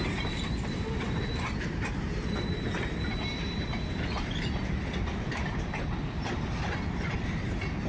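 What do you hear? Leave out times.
Covered hopper cars of an empty grain train rolling past: a steady, heavy rumble of steel wheels on rail.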